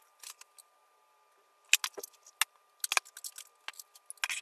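Scattered light clicks and clatter of bench tools being handled as a Hakko soldering station is set down and set up for desoldering.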